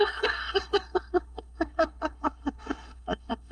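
A person laughing: a long run of quick, evenly spaced "ha" pulses, about four or five a second, that starts strong and trails off over about four seconds.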